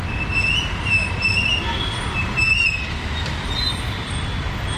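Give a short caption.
Busy city road traffic of motorbikes, auto-rickshaws and cars rumbling past steadily.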